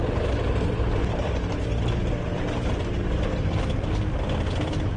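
KTM adventure motorcycle engine running steadily as the bike rides a rough, rocky dirt trail, with scattered clicks and rattles over the ground.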